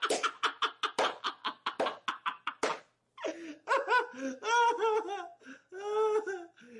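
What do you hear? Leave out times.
A man laughing hard.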